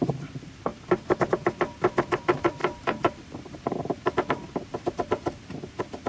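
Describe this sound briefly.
Kitchen knife chopping on a cutting board.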